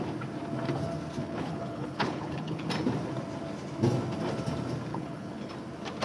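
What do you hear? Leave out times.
Hitachi Zaxis 200-5G excavator's diesel engine running steadily under hydraulic load as the steel bucket digs into rocky rubble, with frequent irregular clanks and knocks of bucket against stone.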